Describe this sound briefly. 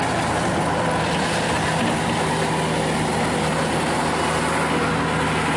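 Bobcat T300 track loader's Kubota turbo diesel running at high revs.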